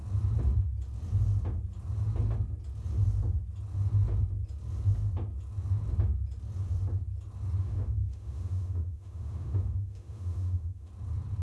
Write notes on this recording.
Prépotin (Parc Naturel Régional du Perche), église - L'Angélus